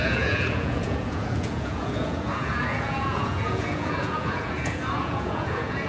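Busy metro station concourse: indistinct voices of passers-by over a steady low hum and rumble, with a few light clicks.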